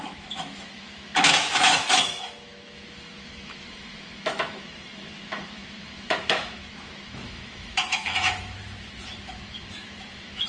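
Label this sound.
machine and tools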